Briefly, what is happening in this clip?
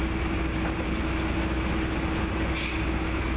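Spray gun hissing steadily as finish is sprayed onto a wooden rocking chair, over a constant machine hum.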